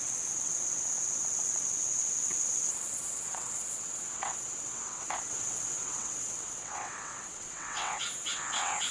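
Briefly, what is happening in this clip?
Frog calling.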